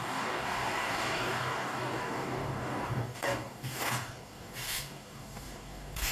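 An MSI MEG Prospect 700R PC case being handled and moved on a wooden table: a steady rubbing hiss, then three short scrapes, and a quick run of knocks and clicks near the end.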